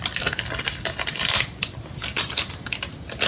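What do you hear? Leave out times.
A small paper envelope crinkling and rustling in the fingers as it is opened and handled, in a quick, irregular run of crackles.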